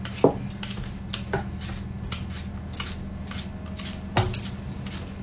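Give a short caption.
Apple being peeled by hand with a kitchen knife.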